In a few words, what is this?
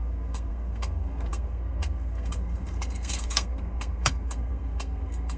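hazard flasher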